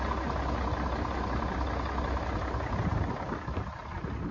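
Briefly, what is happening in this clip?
1981 Mack dump truck's turbocharged diesel engine idling steadily.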